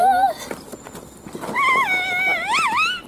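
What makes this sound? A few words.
girl's voice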